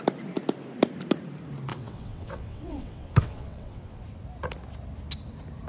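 Basketball bouncing on a hard court: a quick run of faint bounces, about three a second, in the first second and a half, then single louder knocks about three and a half and five and a half seconds in.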